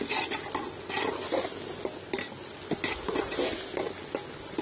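Metal ladle stirring and scraping inside a large metal pot, with repeated sharp irregular clicks as it knocks the sides. Under it, oil sizzles faintly as shallots, dried red chillies and tomatoes fry.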